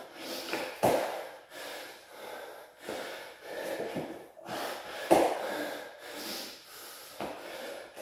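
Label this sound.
breathing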